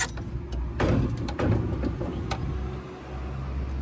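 Knocks and clicks from the metal parts of an LED TV being handled during disassembly, the loudest knock about a second in, over a steady low rumble.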